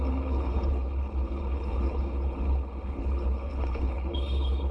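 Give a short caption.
Busy street traffic heard from a moving vehicle: a steady deep rumble with the noise of passing motorbikes and cars.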